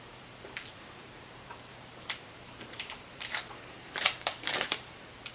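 Crinkling of the wrapper as it is peeled off a small square of Nib Mor dark chocolate: a few scattered crackles about half a second in, growing denser and louder over the last three seconds.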